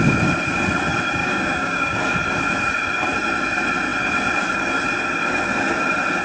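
Gas fish-fryer burner, used as a wok burner, running steadily: a constant rushing of the flame with a faint high whistle running through it.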